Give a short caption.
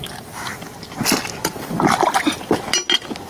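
Water splashing and dribbling in a shallow stream in irregular bursts as hands scoop and pour it and boots wade, with scattered sharp clicks of stones knocking.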